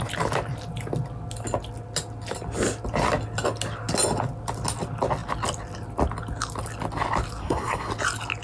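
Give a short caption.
Close-up chewing of sour candy, with irregular crunches scattered throughout.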